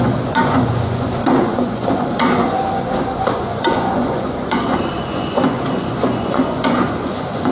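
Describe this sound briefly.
A wooden spatula stirring a wet spinach and vegetable mix in a non-stick kadai, scraping and knocking against the pan at irregular intervals. A soft sizzle runs under it.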